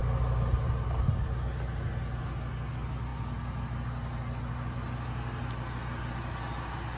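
The tow truck's 6.8-litre V10 gas engine idling steadily.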